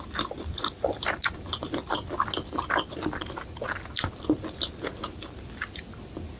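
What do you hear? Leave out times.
Close-miked chewing of a mouthful of sauced Zikoba chicken.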